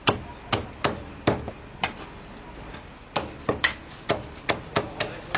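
Heavy cleaver chopping roast meat on a thick wooden chopping block: a few sharp chops in the first second and a half, a short pause, then a quicker run of chops from a little past the middle.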